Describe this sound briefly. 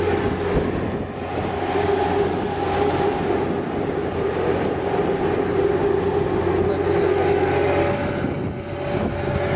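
Fishing boat's engine and deck machinery running steadily: a constant mechanical hum.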